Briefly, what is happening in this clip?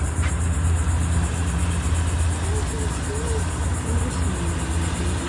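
Outdoor ambience on open water: a steady, high, evenly pulsing chirr of insects over a low steady rumble.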